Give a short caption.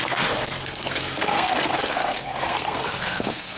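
Water splashing and sloshing in uneven surges, with camera handling noise, while a hooked bass is fought on a rod and brought to the boat.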